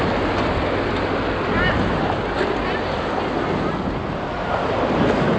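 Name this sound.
ocean surf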